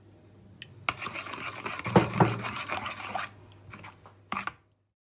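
Metal spoon stirring wet grated cucumber salad in a bowl: a wet stirring noise with clicks of the spoon, loudest about two seconds in, then a couple of last clicks before the sound cuts off.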